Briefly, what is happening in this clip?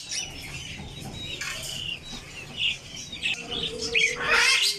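Many caged birds chirping and twittering.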